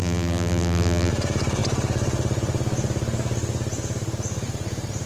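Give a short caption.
A small engine running nearby.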